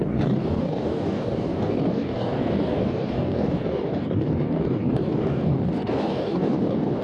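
Wind buffeting the microphone outdoors on an open sand dune, a steady rumbling noise that rises and falls without a break.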